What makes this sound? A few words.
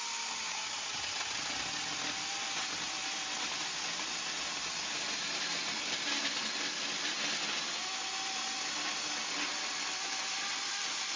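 chainsaw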